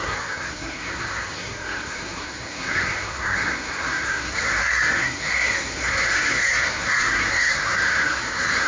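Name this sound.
crow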